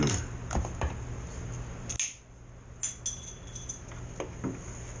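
Light clicks and knocks of thin wooden hull parts and a pencil being handled and pressed into place on a workbench, with one sharper click a little over two seconds in.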